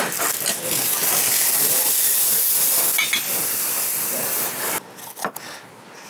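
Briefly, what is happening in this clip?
Kitchen cooking sounds: a steady hiss from a pot on the stove, with scattered sharp knocks of a knife and utensils on a cutting board and metal bowls.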